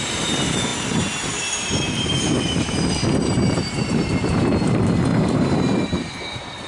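Pilatus PC-12's Pratt & Whitney Canada PT6A turboprop engine spooling down after shutdown. The high turbine whine falls steadily in pitch over an uneven low rumble from the slowing propeller, and the rumble drops away about three-quarters of the way through.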